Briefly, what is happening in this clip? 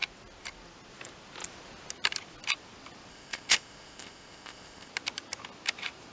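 Irregular sharp metallic clicks of cartridges being loaded through the opened action of a .38-40 Whitney-Kennedy lever-action rifle, with short quiet gaps between them.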